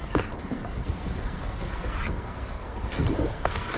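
Wind buffeting the microphone with a steady low rumble, and water slapping against a boat's hull on choppy open sea, with a few short splashes.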